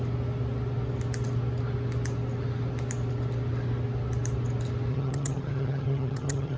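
Buttons on a small handheld remote for LED underglow lights being pressed over and over: about a dozen short, irregular clicks over a steady low hum.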